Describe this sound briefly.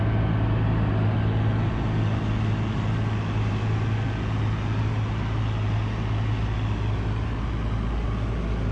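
Diesel farm tractor engines running steadily at a silage bagger.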